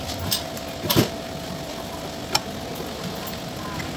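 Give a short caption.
Scattered clicks and light knocks of cables and connectors being handled inside the open metal chassis of an electrosurgical unit, over a steady hum.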